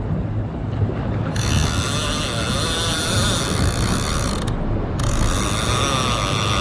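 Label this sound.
fishing reel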